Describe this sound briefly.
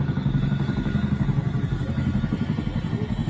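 CH-47 Chinook tandem-rotor helicopter flying low past, its rotors beating in a rapid, steady chop.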